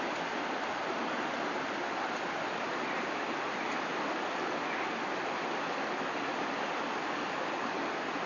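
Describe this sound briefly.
Steady rush of running water, an even hiss with no change, broken by a few brief high chirps.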